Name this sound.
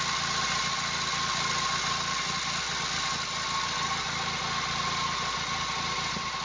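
generator engine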